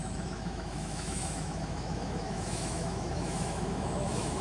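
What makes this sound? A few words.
vehicle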